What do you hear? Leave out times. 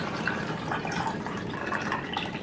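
Thick homemade chicken broth poured from a glass bowl into a soup pot: a light knock.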